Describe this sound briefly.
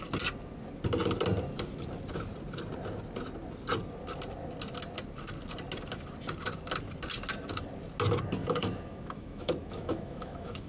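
Irregular light clicks and taps of a No. 2 Phillips screwdriver turning the lower terminal screws of a variable frequency drive, with a few louder knocks scattered through.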